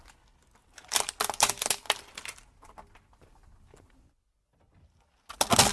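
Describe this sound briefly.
A car tyre crushing a watermelon stuck with soda cans.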